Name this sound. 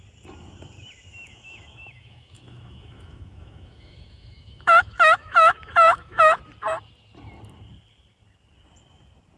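turkey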